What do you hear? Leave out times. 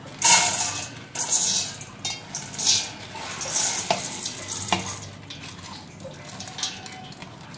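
Dry rice and red lentils poured from a plate into a stainless steel pot.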